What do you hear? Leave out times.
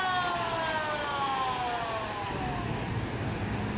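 Fire engine siren sliding down in pitch.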